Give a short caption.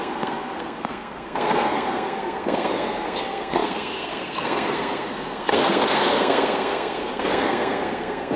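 Tennis balls struck with a racket and bounced on an indoor hard court.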